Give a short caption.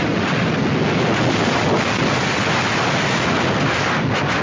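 Wind rushing over a ski-helmet camera's microphone on a downhill run. It comes in gusts.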